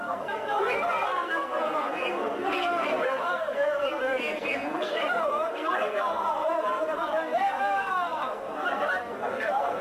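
A crowd of men talking over one another around banquet tables: dense, steady chatter with no single voice standing out.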